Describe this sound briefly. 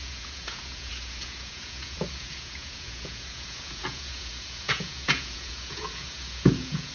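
Dry, papery skin of a red onion being peeled off by hand, crackling and tearing in bursts.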